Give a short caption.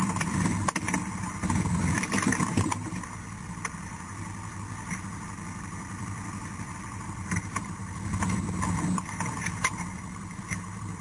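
ATV (quad) engine running as it drives through tall grass and brush.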